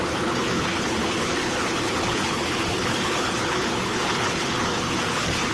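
Automatic hydraulic forging press for brass valves running with a loud, steady drone and hiss. A brighter hiss comes in about five seconds in as the press ram comes down.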